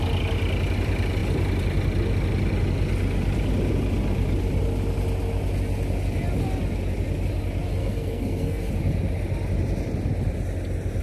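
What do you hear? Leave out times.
Sonalika 50 RX tractor engine running steadily, driving a Harper thresher that is threshing chickpea plants, with a constant low hum.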